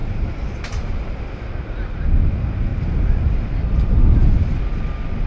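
A steady low outdoor rumble that swells in the middle, with one sharp clank about half a second in as workers handle temporary chain-link fence panels.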